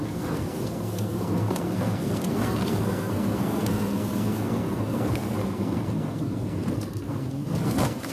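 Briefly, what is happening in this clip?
VW Golf Mk3 estate's engine, heard from inside the cabin, revving up and down as the car is driven hard on a gravel road.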